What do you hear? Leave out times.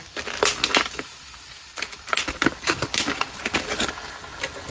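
Foil-laminate MRE pouches crinkling and crackling as they are handled.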